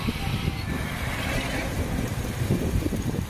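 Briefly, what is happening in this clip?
Motorcycles and scooters running along a road in a group ride, heard from one of the moving two-wheelers as an uneven low rumble.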